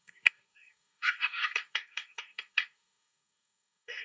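A man laughing in a quick string of about ten short bursts, after a sharp click.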